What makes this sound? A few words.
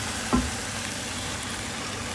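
frying food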